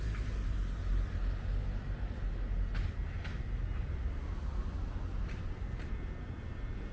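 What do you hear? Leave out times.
Road traffic.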